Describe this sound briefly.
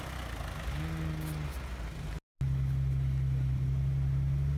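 Off-road 4x4 engines driving through deep snow. A long stretch of steady engine drone from the vehicle being driven, its pitch rising and falling with the throttle.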